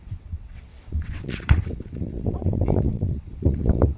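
A child popping up from lying to standing on a surfboard resting on cushions: his hands, knees and feet knock and shift on the board. The sharpest thump is a little under two seconds in.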